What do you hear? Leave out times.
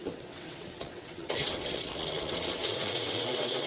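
Personal cup blender running, chopping raw beef heart and vegetables toward a paste.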